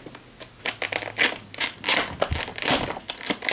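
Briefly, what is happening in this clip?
Stiff clear plastic blister packaging being pried and pulled apart by hand, crinkling and crackling with many sharp, irregular snaps.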